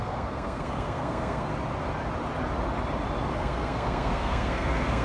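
Steady road traffic on the highway beside the platform. A low rumble builds in the second half as a train approaching the station draws nearer.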